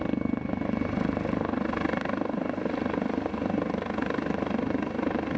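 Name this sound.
siren, helicopter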